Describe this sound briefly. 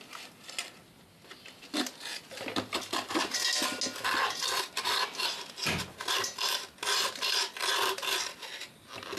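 A knife scraping dried clay from around the lid of a clay pot, in quick rasping strokes that come in bursts with short pauses between.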